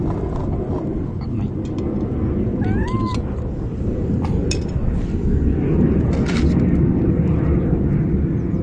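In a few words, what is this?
cat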